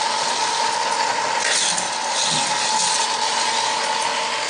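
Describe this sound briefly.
Plastic K'nex roller coaster running.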